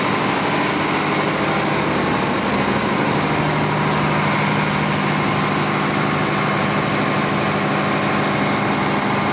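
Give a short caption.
Large marine diesel engines running steadily in a ship's engine room: a loud, constant drone with a steady hum, no change in speed.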